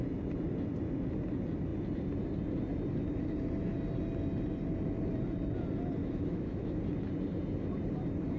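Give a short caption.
Steady low rumble of an airliner's engines and rushing air, heard inside the passenger cabin during the final descent to landing.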